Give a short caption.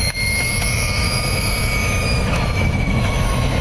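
Ducati V21L MotoE electric race bike at full speed, recorded onboard: the electric drive's high whine rises slowly as the bike accelerates down the straight.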